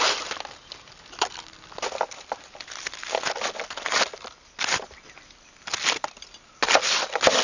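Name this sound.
aluminium foil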